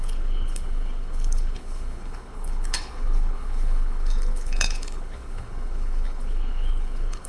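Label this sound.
cutlery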